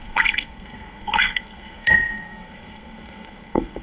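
A watercolour brush is swished twice in a jar of rinse water and then tapped once on the glass rim, a sharp click with a short ringing ping. A soft knock follows near the end.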